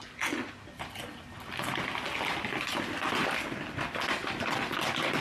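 Crisp oven-baked paprika crackers being bitten and chewed close up: a run of irregular crunches.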